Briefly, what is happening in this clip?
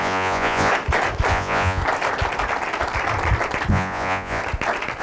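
Audience applauding steadily after a talk ends.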